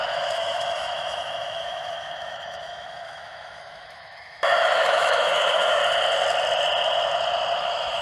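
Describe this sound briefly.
Simulated truck diesel engine from a DasMikro sound unit, played through the RC tractor-trailer's small onboard speaker, running with a fast pulsing beat that rises and falls in level.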